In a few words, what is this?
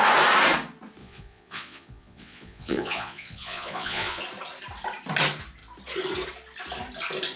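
spatula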